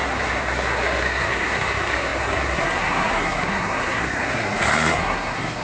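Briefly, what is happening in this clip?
Swaraj 855 tractor's three-cylinder diesel engine running hard under load while hauling a heavily loaded trolley.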